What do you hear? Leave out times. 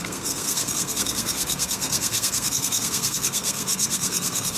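Fast, even scrubbing strokes on a phone circuit board (BlackBerry Z10), cleaning the freshly soldered board with technical alcohol.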